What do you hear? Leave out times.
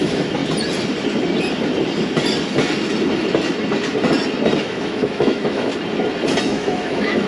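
Passenger train running on the rails, a steady rumble and rattle with wheel clicks over the rail joints, as it pulls into a station.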